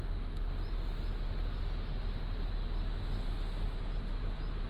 清水溼地, Nangan Township - Standing on the bridge
Standing on the bridge, Sound tide